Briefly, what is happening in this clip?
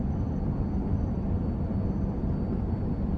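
Steady low rumble of a Tohoku Shinkansen bullet train running, heard from inside the passenger cabin.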